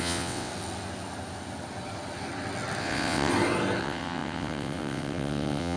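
Small motor scooter engines passing on a road: one goes by close and fades over the first two seconds, and another comes up and passes about three to four seconds in.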